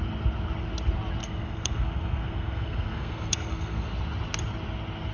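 Small boat's outboard motor running steadily at a distance, a low even drone, under wind rumble on the microphone. Six short, high chirps sound through it at irregular intervals.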